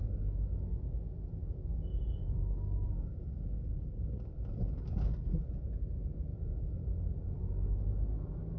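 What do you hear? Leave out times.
Car driving on a city street, heard from inside: a steady low rumble of engine and road noise, with a few faint clicks and knocks along the way.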